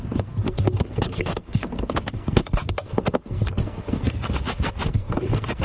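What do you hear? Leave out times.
An orange plastic pry tool scraping and levering in the seam of a 2010 Mazda CX-7's plastic center-console trim. It makes a dense, uneven run of clicks, knocks and scrapes as the trim clips are worked loose.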